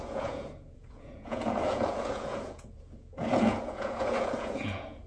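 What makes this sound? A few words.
hair brushing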